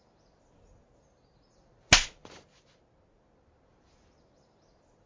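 A single sharp bang about two seconds in, followed quickly by a few fainter clicks, with faint high chirps in the background.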